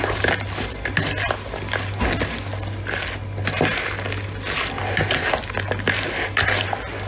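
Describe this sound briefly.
Plastic serving spoon tossing a wet chopped salad of roasted eggplant, tomato, onion and purslane in a plastic bowl: irregular squelching and scraping, with sharp clicks of the spoon against the bowl.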